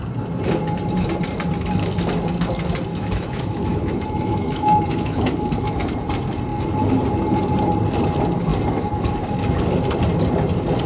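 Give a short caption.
Škoda 15T low-floor tram pulling away and passing close by, its motors and wheels rumbling on the rails with frequent sharp clicks over the track.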